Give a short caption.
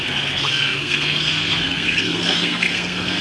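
Many seabirds calling at once, a continuous chatter of overlapping high chirps, as a flock works a feeding blitz of striped bass on sand eels.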